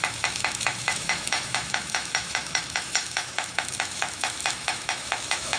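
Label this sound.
hammer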